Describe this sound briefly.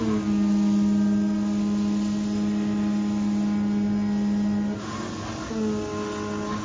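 CNC cutting machine cutting a thick PVC sheet.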